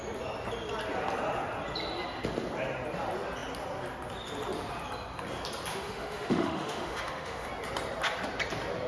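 Table tennis ball clicking off rubber paddles and the table top during a rally, sharp quick ticks that come thickest in the second half, the loudest about six seconds in, with a reverberant hall behind them.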